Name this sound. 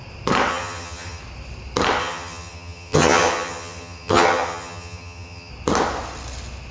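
firework cake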